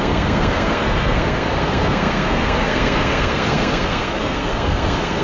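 Small sea waves breaking and washing up a sandy beach: a steady surf wash, with wind buffeting the microphone.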